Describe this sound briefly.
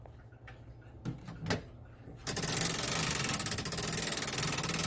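Howard Miller Haverhill triple-chime grandfather clock being wound.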